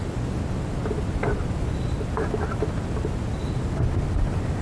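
A few soft taps and clicks as a paint-filled plastic cup and a small canvas are flipped over and set down on the work surface, over a faint steady hiss.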